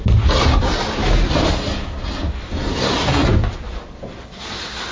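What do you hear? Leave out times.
A large wooden board being handled and stood up: several knocks as it bumps about.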